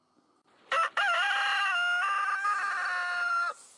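A rooster crowing once, loud: a short opening note about a second in, then a long held cock-a-doodle-doo of nearly three seconds that cuts off sharply.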